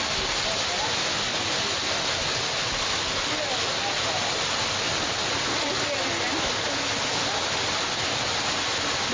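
Small waterfalls pouring down mossy rock into a pool, a steady rush of falling water.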